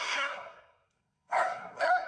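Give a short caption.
A puppy barking in three quick bouts of sharp yaps, set off by someone arriving home.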